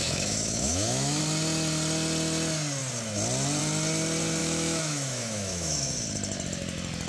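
Makita MEM262L 26 cc brush-cutter engine, primed and choked, pull-started and catching at once. It is revved up twice with the throttle, dropping back briefly between the revs, then settles to a steady idle.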